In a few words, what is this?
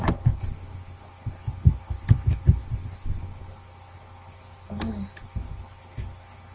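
keyboard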